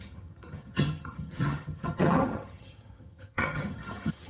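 Wooden clunks and knocks of loose floorboards being handled and lifted, a few separate strikes with the loudest a little past two seconds in.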